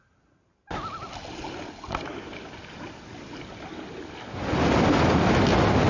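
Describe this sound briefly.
Common loons calling across a lake.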